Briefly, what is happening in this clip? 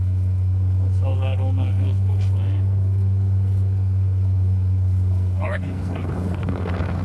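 Car driving, heard from inside the cabin: a steady low engine drone.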